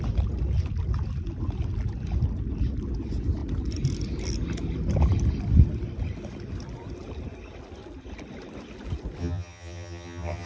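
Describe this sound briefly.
Wind buffeting the microphone.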